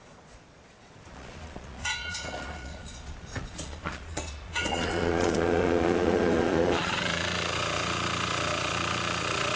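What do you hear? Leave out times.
A tuned two-stroke engine with an expansion-chamber exhaust pipe.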